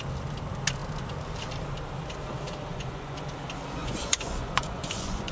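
Car driving, heard from inside the cabin: a steady low engine and road rumble, with a few sharp irregular clicks and knocks, most of them in the second half.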